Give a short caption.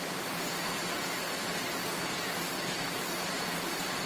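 Automatic pocket envelope making machines running steadily in the workshop: an even, unbroken machine noise with a low hum and a thin high whine.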